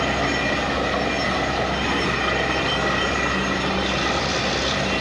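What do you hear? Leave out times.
Truck-mounted borewell drilling rig running steadily during drilling.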